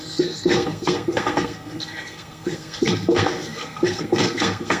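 Dry-erase marker scratching across a whiteboard as a word is written, in three short spells of quick strokes.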